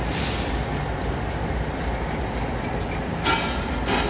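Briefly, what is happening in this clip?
CSX diesel-electric locomotives running in a yard, a steady low engine rumble.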